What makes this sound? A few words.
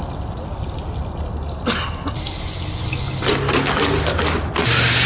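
running water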